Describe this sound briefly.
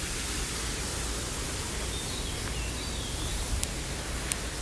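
Outdoor park ambience.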